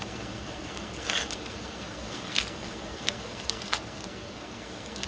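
Green husks being torn and peeled off an ear of white corn by hand: short tearing rustles about a second in and again a second later, then a few lighter snaps, over a faint steady hiss.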